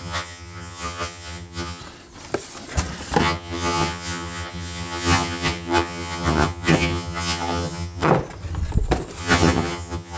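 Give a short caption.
Cardboard box being handled and opened, with rustling and scraping of cardboard and irregular knocks as a plastic coffee maker is slid out and set down on a wooden bench.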